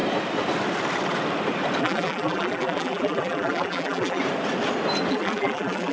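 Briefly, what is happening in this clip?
Queensland Railways C17-class steam locomotive passing close with rapid, even exhaust chuffs.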